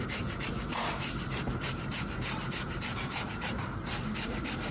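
Tomato half grated on a metal hand grater: rapid rasping strokes at about three a second as the flesh is rubbed back and forth across the holes.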